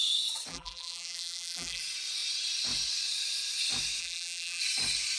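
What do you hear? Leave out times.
Sage/Breville Bambino Plus steam wand hissing steadily into a stainless steel milk jug, steaming milk.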